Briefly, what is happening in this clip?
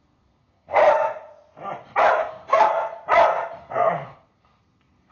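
Golden retriever barking protectively in repeated bursts of several barks each.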